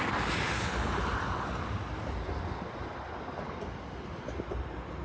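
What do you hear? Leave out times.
Freight train's container wagons rolling along the track.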